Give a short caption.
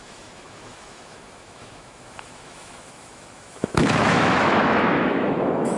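Firework going off outdoors.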